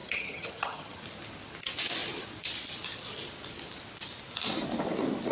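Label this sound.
clicks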